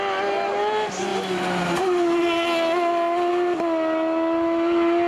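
Hill-climb prototype race car's engine running at high revs through a bend: a steady, loud engine note that steps down in pitch briefly about one, two and four seconds in.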